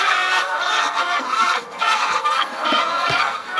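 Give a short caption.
Hens clucking and calling together in a continuous chorus.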